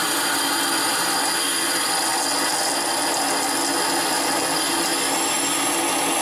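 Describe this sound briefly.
Serdi 100 spindle driving a combination core drill and reamer through a worn valve guide in a Plymouth 318 poly cylinder head: a loud, steady cutting noise with a high whine.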